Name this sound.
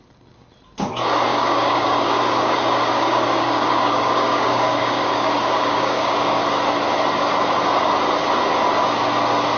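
dip tank agitator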